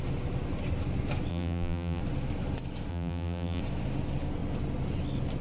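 Car engine idling, heard from inside the cabin: a steady low hum. A few faint short high chirps sound every second or two.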